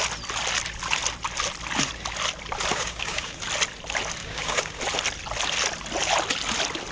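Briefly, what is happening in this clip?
Perforated metal sand scoop swished back and forth in shallow water, splashing and sloshing continuously as the sand washes out through its holes to sift out a detected target.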